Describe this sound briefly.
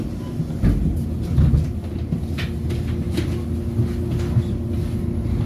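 City bus idling at a stop, heard from inside: a steady low engine hum with scattered clunks and knocks in the cabin.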